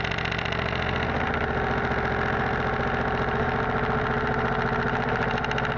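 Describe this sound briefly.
Tractor diesel engine running steadily.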